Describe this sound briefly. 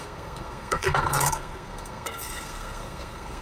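Metal clinks and taps of a knife and small metal pot being handled while bacon is cut and moved.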